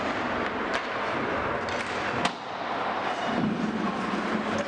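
Ice hockey play on an indoor rink: skates scraping and hissing on the ice with stick clacks, and one sharp knock of stick, puck or boards about two and a half seconds in.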